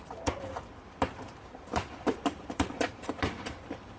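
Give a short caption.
A basketball bouncing on an asphalt driveway as it is dribbled, mixed with sneaker footsteps: a run of irregular sharp thuds.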